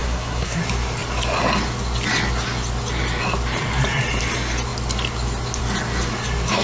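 Metal palette knife stirring and smearing thick wet watercolour paint on a glass plate: soft, irregular squishy scrapes, over a low steady hum.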